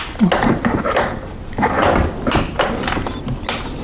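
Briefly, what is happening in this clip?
Irregular clicks, light knocks and rattling of hard plastic and metal as a Yamaha PW-X e-bike motor is lifted into its frame mount and its cable plugs are pushed back in.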